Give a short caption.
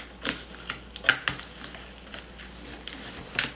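Scissors cutting and prying at the packing tape and flaps of a cardboard shipping box.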